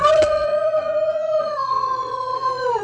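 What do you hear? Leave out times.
Dog howling.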